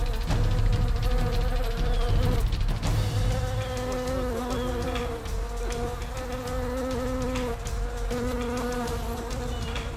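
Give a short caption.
A swarm of wild honeybees buzzing around their hive, stirred up as it is opened by hand: a dense hum that wavers slightly in pitch. A low rumble and a few sharp knocks run underneath.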